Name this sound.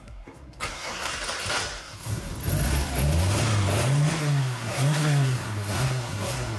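car engine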